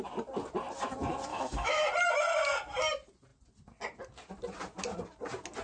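Game cockerel crowing once, a short wavering crow about two seconds in. Clucking comes before it, and scattered sharp clicks follow it.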